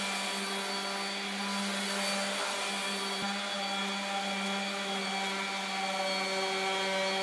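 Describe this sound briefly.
Random orbital sander running steadily on bare wooden slats, a constant motor whine with the pad rubbing the wood, as the finished chair frame is sanded smooth before finishing.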